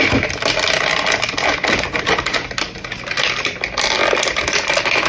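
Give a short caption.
Clear plastic toy packaging crinkling and crackling as it is handled and pulled apart.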